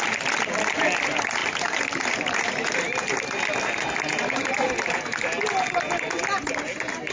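A seated crowd applauding, dense clapping mixed with voices, that thins out and gets quieter near the end.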